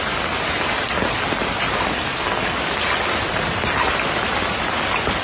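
Steady rain falling on shallow muddy floodwater: a continuous hiss with scattered sharp ticks of single drops landing close by.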